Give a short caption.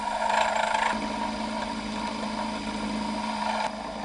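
Drill press running as its twist bit bores into a metal block held in a machine vise: a steady motor hum with a scraping cutting noise.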